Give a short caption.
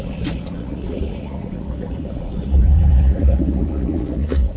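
Car driving slowly, heard from inside the cabin.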